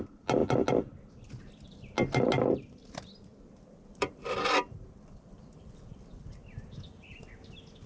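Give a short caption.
Irregular scraping strokes.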